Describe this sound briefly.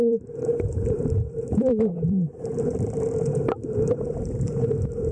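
Underwater sound of a snorkeler's muffled voice through the snorkel, laughing in a few short cries that swoop up and down in pitch, over a steady drone and a wash of water noise and small clicks.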